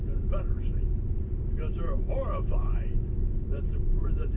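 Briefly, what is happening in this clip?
Indistinct talking over the steady low rumble of a moving vehicle, heard from inside it, as on a tour bus.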